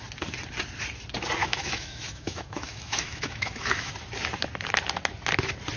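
Packaging crinkling and rustling with many small irregular crackles as a dog bed is pulled out of its box and wrapping.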